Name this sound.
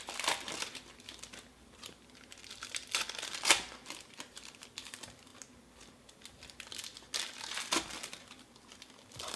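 card pack wrapper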